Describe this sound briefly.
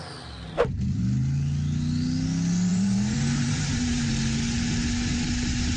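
Turbocharged LSX V8 in a 1952 Willys Jeep running unevenly.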